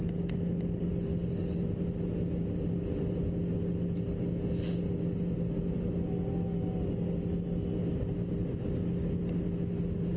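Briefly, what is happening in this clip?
Steady cabin noise of a twin-engine jet airliner on approach, heard inside the cabin beside the engine: an even rush of air under a constant low hum.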